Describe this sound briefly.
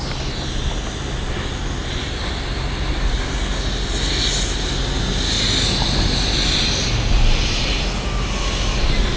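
Road traffic.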